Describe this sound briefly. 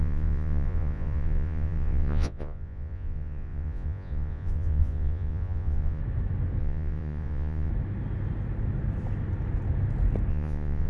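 Car interior road noise while driving at about 27 mph: a steady low rumble of tyres and engine heard inside the cabin.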